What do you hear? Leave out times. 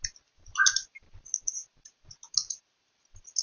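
Typing on a computer keyboard: faint, irregular key clicks.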